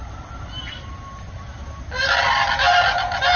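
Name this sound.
bird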